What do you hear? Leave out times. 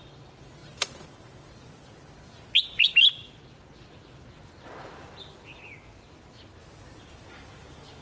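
Red-whiskered bulbul calling in short bursts of sharp, clear notes.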